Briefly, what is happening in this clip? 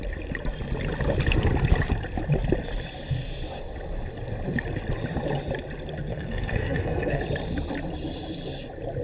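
Scuba regulator breathing heard underwater, muffled through a camera housing.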